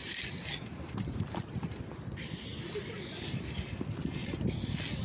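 Aerosol spray paint can hissing in long spurts with short breaks as a graffiti tag is sprayed.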